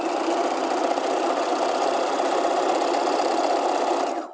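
Domestic sewing machine running at a steady speed as it stay stitches a straight line down a skirt panel. It stops briefly near the end, then runs again for about a second.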